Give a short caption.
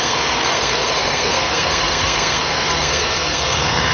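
Dyson Airwrap hair styler running with its 1.6-inch curling barrel attached, giving a steady rush of blown air.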